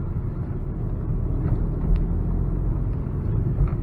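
Car running along a street, heard from inside the cabin: a steady low rumble of engine and road noise, with a couple of brief low bumps, about two seconds in and near the end.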